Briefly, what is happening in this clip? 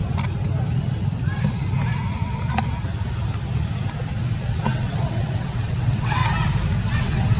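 Steady high insect drone of a tropical forest.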